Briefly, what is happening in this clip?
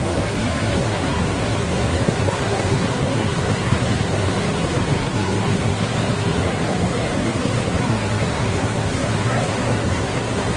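Fast-flowing muddy flash-flood water rushing, a steady, loud, unbroken noise.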